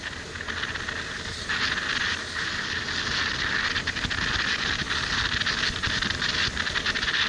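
Riding noise on a dash camera's microphone aboard a moving scooter: rapid crackling and rattling over a hiss of wind and road noise. It gets louder over the second half.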